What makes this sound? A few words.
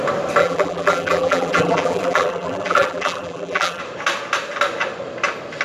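hammer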